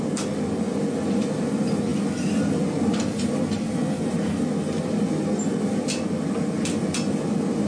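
Hand hammer striking a red-hot 11/16-inch steel bar on an anvil, bending it into a holdfast: a couple of sharp blows near the start, two about three seconds in, then a quick run of two to three blows a second over the last three seconds. A steady low roar runs underneath the blows.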